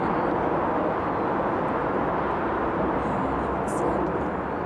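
Steady low outdoor rumble of background noise, such as distant city traffic, easing slightly near the end, with a faint tick about four seconds in.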